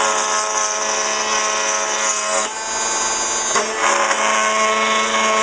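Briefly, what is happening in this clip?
A few light clicks.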